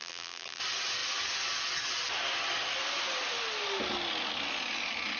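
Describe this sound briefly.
Angle grinder grinding steel: a steady harsh hiss that starts abruptly.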